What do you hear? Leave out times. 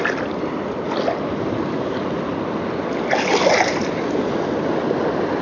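Shallow ocean surf washing and lapping close around the microphone, with wind on the microphone.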